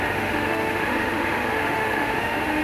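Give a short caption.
Engine of a Ditch Witch compact tractor with a backhoe attachment running steadily.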